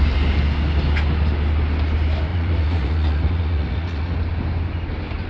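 Container freight train's wagons rolling past on the rails, with a steady low rumble that fades about five seconds in. Road traffic runs alongside.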